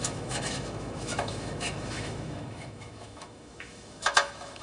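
Gloved hands rubbing along the oxygen sensor's wire and the sheet-metal exhaust heat shield, with a few faint light clicks and ticks, over a low hum that fades about halfway.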